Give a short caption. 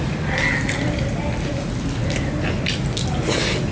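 A man chewing food, with wet mouth sounds and scattered small clicks, while his fingers mix rice and curry on a steel plate.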